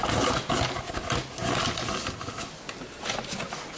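Irregular clicks, knocks and rustles of handling as the camera is moved and re-aimed, with no steady machine sound.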